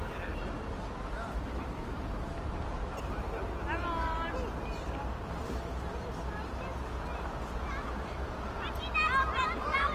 berlin, volkspark am weinberg - winter evening
winter evenig, snow, children and parents sledging in the dark